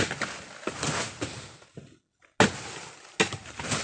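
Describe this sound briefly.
Footsteps crunching through dry fallen oil palm fronds and leaf litter, in about six uneven bursts with sharp cracks of snapping fronds.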